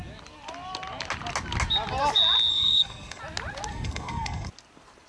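Sounds of a football match: voices calling out on and around the pitch over a low rumble, with several sharp knocks, and a referee's whistle blown once and held for about a second, about one and a half seconds in. The sound drops away suddenly near the end.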